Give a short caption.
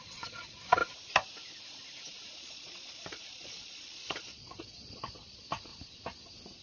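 Food sizzling in a pan with scattered clinks and knocks of utensils.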